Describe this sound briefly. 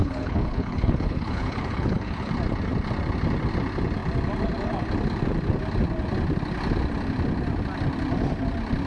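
Autograss race cars' engines running hard on a dirt track, several at once, their pitch rising and falling as they rev.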